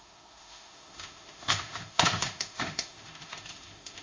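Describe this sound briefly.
Fried sweet fish pieces clicking and rattling against a stainless-steel colander as they are pressed and shifted with paper to blot off the oil.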